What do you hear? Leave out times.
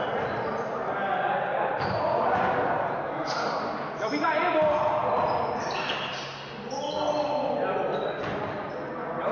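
Basketball bouncing on a gym floor during play, in repeated sharp thuds, with players' voices and calls echoing in the hall.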